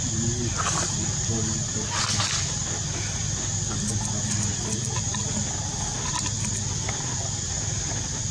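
Steady high-pitched insect drone of the forest, with a few short sharp clicks, the loudest about two seconds in.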